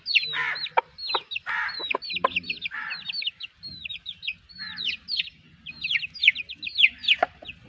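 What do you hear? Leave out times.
Desi chicks peeping in a steady stream of short, high, falling peeps, with a hen's lower clucks mixed in now and then.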